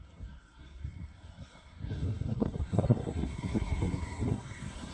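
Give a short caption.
Electric brushless motor and propeller of a scratch-built foam F-18 model jet whining as it flies past.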